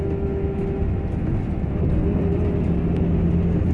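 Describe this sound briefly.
Irisbus Crossway 12 m bus heard from inside the passenger cabin while driving: steady diesel engine and road rumble.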